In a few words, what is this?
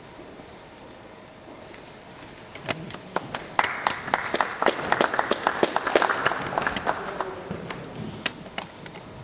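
applause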